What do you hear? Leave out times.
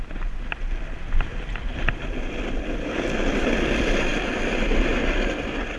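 Edges sliding and scraping over packed, groomed snow during a downhill run, a steady rushing hiss mixed with wind on the camera microphone.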